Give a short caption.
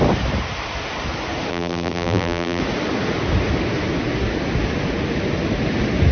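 Fast mountain river rushing over boulders in a steady white-water noise.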